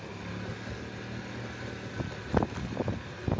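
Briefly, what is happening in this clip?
Small motorbike engine running steadily at low revs while riding.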